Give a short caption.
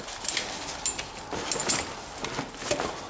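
Shooting kit being handled and set up: a run of clicks, knocks and rustles from a bag, shooting sticks and air rifle.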